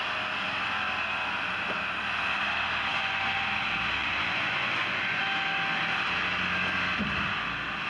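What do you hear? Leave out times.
Inside the cabin of a 2016 Dodge Grand Caravan with its 3.6-litre V6 running in Drive.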